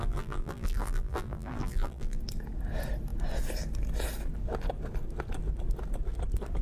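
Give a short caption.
Close-miked chewing and biting of braised meat and rice, with many short, irregular wet mouth clicks and smacks. A steady low hum runs underneath.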